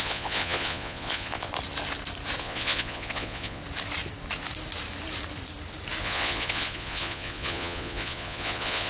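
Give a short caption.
Dry leaf litter crackling and crunching under bare feet, in irregular bursts of crinkling as the feet walk and shift about.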